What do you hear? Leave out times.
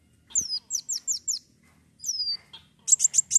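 Sunbird known locally as the kolibri daun singing: high, sharp chirps, each a quick downward slur, given singly or in rapid runs of four or five notes and repeated over and over.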